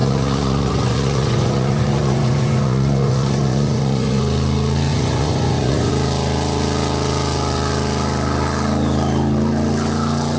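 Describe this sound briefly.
Formula offroad buggy's engine running hard at high, fairly steady revs while ploughing through water.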